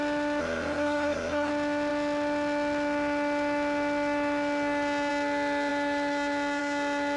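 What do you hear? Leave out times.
Radio-controlled model plane's motor and propeller heard from a camera on board.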